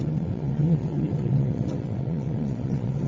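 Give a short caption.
A car driving along a snow-covered street, with a steady low rumble of engine and tyres.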